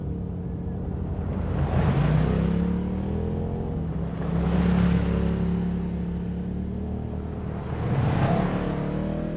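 Engines of side-by-side UTVs running as a line of them drives by on a gravel track, with a swell of tyre and gravel noise about every three seconds as each one passes. Near the end one engine revs up and back down.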